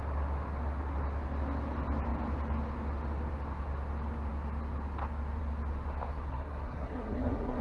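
Steady low rumble of Interstate 81 traffic passing over a concrete tunnel, heard from inside the tunnel.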